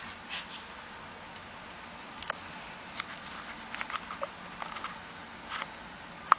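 Irregular light clicks and taps over a steady faint hiss, the sharpest click about six and a half seconds in.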